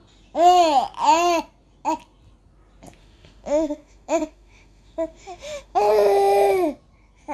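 Young baby cooing and babbling: a string of short vowel sounds that rise and fall in pitch, with one longer held coo about five and a half seconds in.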